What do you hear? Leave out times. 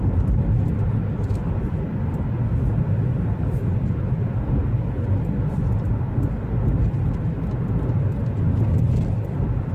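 Car driving along a road, heard from inside the cabin: a steady low rumble of engine and tyre noise.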